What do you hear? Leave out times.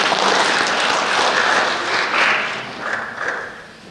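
Audience applauding.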